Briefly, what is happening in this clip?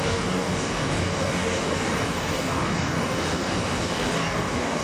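Freight train of covered hopper wagons rolling steadily under the bridge: a continuous rumble of wagon wheels on the rails, hauled by a Class 66 diesel locomotive.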